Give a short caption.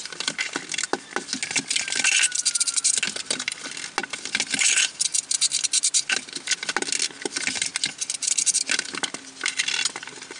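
Dense, rapid clicking and clinking of ceramic tiles and tiling tools being handled and pressed into place, sped up in a time lapse.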